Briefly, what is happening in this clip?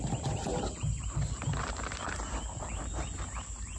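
Gloved hand scooping potting mix out of a plastic bag: soft irregular rustling of the bag and crunching of the mix.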